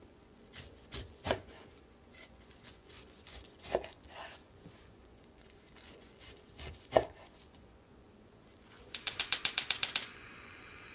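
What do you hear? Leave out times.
A knife cutting smoked pork belly on a wooden board, a few separate chops.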